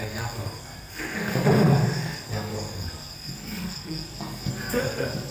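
Crickets chirping as a steady high-pitched trill in the background, with a man's voice speaking briefly and quietly about a second in.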